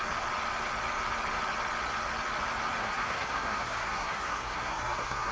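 Steady background hiss with a faint, even hum running under it, the noise floor of an open microphone on a voice-chat stream.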